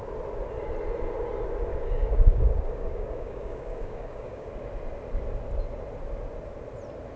Abstieg zu Fuss, steiler Weg neben den Kehren der Rhätischen Bahn